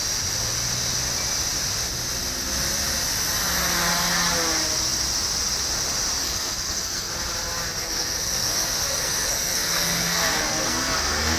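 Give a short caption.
Blade nano CP X micro electric RC helicopter flying, its thin motor and rotor whine sweeping up and down in pitch several times as it passes back and forth, over a steady high hiss.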